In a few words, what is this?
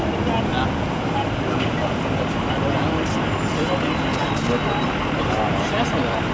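traffic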